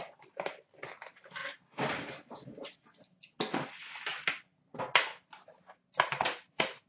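Hands handling trading cards and metal card tins on a glass counter: a rapid run of irregular taps and clicks, with a couple of longer sliding rustles about one and a half and three and a half seconds in.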